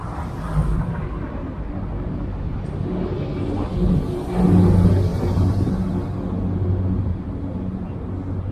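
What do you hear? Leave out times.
A flatbed lorry driving past close by.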